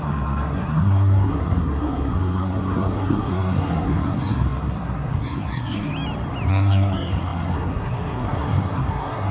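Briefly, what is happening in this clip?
A low, steady engine rumble that swells briefly a few times.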